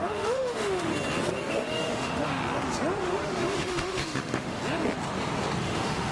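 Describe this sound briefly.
Many dirt bike, ATV and scooter engines idling and revving together, their notes rising and falling over one another.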